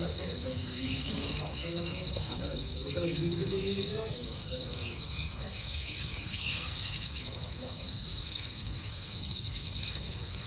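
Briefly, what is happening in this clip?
Night insect chorus: crickets chirping in a steady, evenly pulsing trill, the loudest sound throughout.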